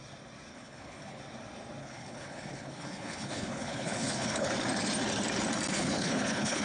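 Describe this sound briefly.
Tatra tram passing close by on street track, its wheels clicking over the rail joints. A faint rising whine comes as it nears.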